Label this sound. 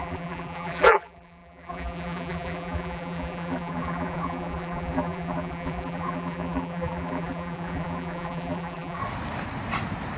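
dog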